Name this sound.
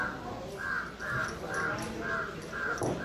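crow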